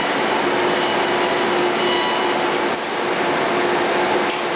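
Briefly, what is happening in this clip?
CNC laser sail-cutting machine at work.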